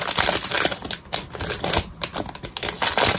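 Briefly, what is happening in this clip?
Clear plastic bag crinkling in irregular bursts as a hand rummages through it, picking out small pom-poms.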